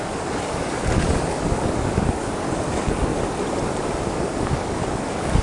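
Fast-flowing river water rushing steadily, with wind buffeting the microphone in uneven low thumps.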